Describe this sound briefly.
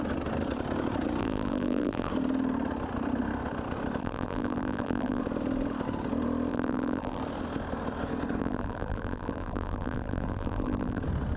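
KTM 300 EXC single-cylinder two-stroke engine running off-road, its pitch and level rising and falling as the throttle is worked.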